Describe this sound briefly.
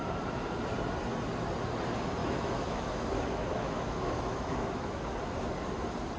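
New York City subway train running along the track.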